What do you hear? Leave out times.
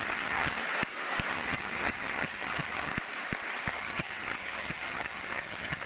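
Crowd applauding.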